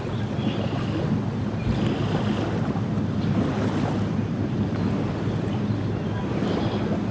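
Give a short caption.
Small lake waves lapping on a sandy shore, a steady wash that swells and eases gently, with wind on the microphone. A few brief fainter higher sounds come and go over it.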